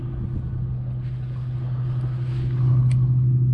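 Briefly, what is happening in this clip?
Boat's outboard motor running at a steady low idle, a constant low hum.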